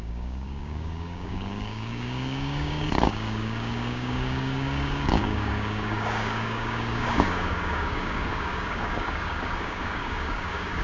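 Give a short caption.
2012 VW GTI's stock exhaust from its 2.0-litre turbo four, heard from the rear hatch.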